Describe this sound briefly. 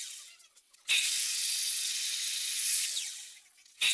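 Power miter saw cutting notches into leaf-spring steel, a harsh high-pitched grinding screech.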